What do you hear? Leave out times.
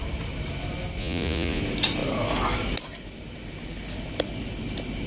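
Bamboo skewers clicking and tapping lightly as tempeh cubes are pushed onto them, with three sharper knocks spread through, over a steady low background hum.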